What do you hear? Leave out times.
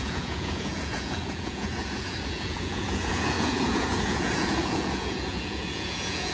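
Freight cars of a passing train rolling by: a steady rumble of steel wheels on the rails.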